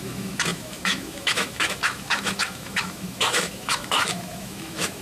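A toothpick dragged and jabbed through shaving cream against a paper plate: a run of short, irregular, quiet scratches as the food colouring is swirled into a design.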